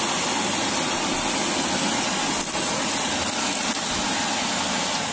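Samsung canister vacuum cleaner running steadily, its motor and the rush of air drawn through the freshly repaired hose; it is working again after the repair. The sound eases down somewhat near the end.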